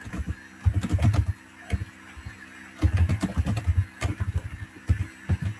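Typing on a computer keyboard: quick runs of keystrokes with short pauses between them.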